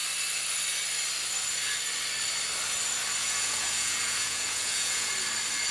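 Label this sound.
saw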